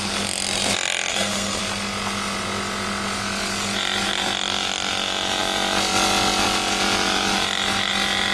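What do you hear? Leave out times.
Handheld Norstar Magnessage magnetic massager running, its small motor humming steadily as it is pressed against a cat's fur.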